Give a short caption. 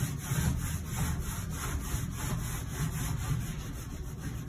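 Small foam paint roller rolled back and forth over ceramic shower tiles, spreading wet paint with a steady rubbing sound.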